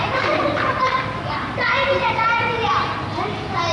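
Children's voices, high-pitched and indistinct, in two stretches of chatter and calling.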